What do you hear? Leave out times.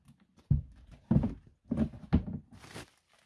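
Knocks and thumps as soil is emptied from a plastic bucket onto a pile.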